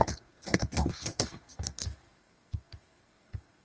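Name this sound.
keyboard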